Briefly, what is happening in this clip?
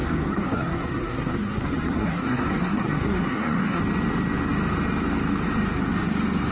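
Airbus H145M helicopter running on the ground just after landing, main rotor turning. Its twin turboshaft engines give a steady whine over the rotor noise.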